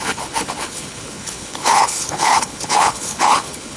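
Pen drawing on a lined spiral notepad: four quick strokes on the paper about half a second apart, starting about two seconds in, with faint room quiet before them.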